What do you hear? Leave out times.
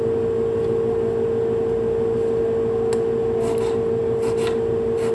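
Small kitchen knife slicing a tomato, its blade tapping and clicking irregularly on the cutting surface, over a steady appliance-like hum.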